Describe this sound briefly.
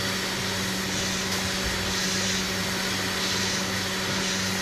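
Hot air rework station's handpiece blowing hot air over a motherboard chip to desolder it, its fan giving a steady hum and hiss.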